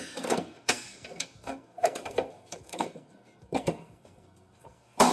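Irregular clicks and knocks of plastic and metal as the tailgate handle assembly of a 2019 Chevy Silverado is swung and fished into its opening in the tailgate, with a louder clunk near the end.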